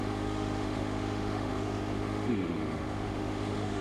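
Honda Grom's 125cc single-cylinder engine running at a steady cruise, heard through a helmet-mounted microphone.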